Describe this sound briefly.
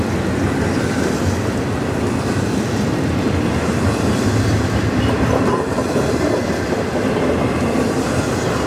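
Double-stack container well cars of a freight train rolling past: a steady rumble of steel wheels on rail.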